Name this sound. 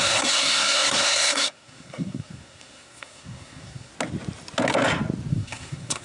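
drill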